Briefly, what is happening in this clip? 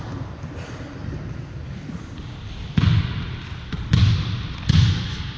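Irregular thumps and slaps on a hardwood gym floor during indoor volleyball play.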